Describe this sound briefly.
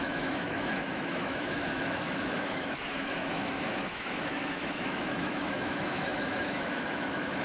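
ERW steel tube mill running: a steady, loud industrial din from the forming and sizing roll stands and their drives, with a hiss of coolant spraying over the rolls.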